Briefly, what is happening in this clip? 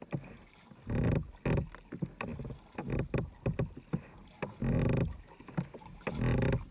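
Kayak paddling.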